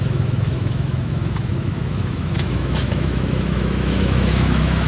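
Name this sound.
engine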